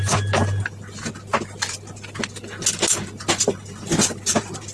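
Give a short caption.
Irregular wet clicks and taps of kitchen scissors and a knife cutting through a fish's head and gills on a plastic cutting board, with the fish being handled and knocked against the board.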